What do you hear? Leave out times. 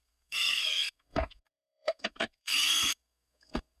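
A cordless drill run in five short bursts into a wooden mounting board, its motor whine wavering in pitch.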